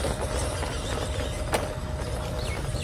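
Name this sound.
RC truck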